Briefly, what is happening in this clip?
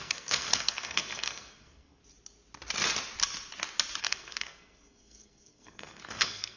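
Large plastic toy building blocks and marble-run pieces being handled: scattered clicks and knocks as pieces are set and pressed onto a studded baseplate.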